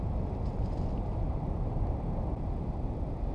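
Wind buffeting the microphone: a steady low rumble, with a few faint clicks about a second in.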